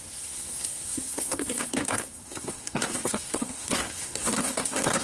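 Fish being picked out of a cast net on grass and dropped into a plastic tub: irregular rustling and crackling of the net and grass, with sharp clicks and slaps that come thickest from about a second in.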